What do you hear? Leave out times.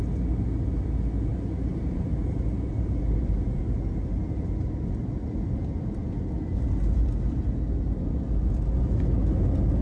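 Airbus A321 cabin noise from a window seat during landing.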